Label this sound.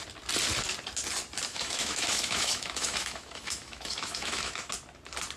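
plastic packaging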